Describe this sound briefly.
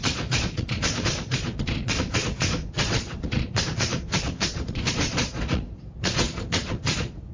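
A 1930 Corona Sterling manual portable typewriter being typed on.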